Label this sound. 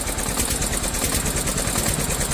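engine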